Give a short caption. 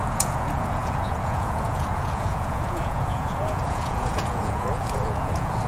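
Training-pitch ambience.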